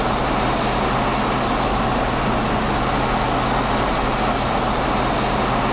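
A car driving steadily on a road: a low, even engine hum under constant tyre and wind noise.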